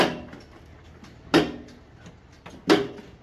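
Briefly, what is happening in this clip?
Small Komatsu crawler bulldozer's diesel engine running steadily.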